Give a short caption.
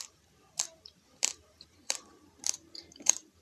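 Uncooked basmati rice grains being chewed: a long run of sharp, irregular crunches.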